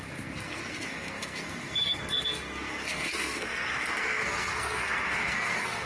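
Handheld electric rotary polisher with a wool pad buffing a car door's paint, its hiss swelling a little past midway, with a sharp click at the start and another about three seconds in.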